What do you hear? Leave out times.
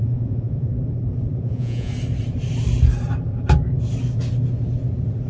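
Handling noise from a metal-cased SCADAPack 334 RTU: several bouts of rustling and scraping as it is turned over in gloved hands.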